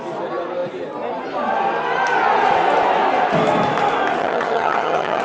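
Television commentator's voice rising to a long, held shout about one and a half seconds in as a goal is scored, over stadium crowd noise.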